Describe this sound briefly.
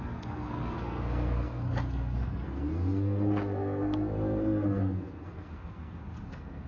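A car engine running close by.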